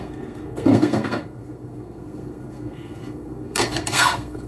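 A metal spatula knocks and scrapes against a nonstick frying pan about half a second in, then scrapes again near the end as a grilled cheese sandwich is slid out of the pan.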